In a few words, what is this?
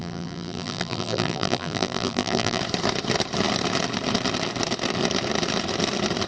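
firework fountain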